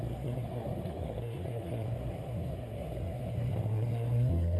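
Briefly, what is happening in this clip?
Low rumble of a car creeping forward in a slow queue, engine and road noise.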